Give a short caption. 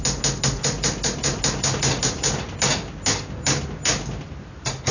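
Small metal clicks and scrapes of hands and a screwdriver working the brush holder caps on an old electric groove cutter's motor.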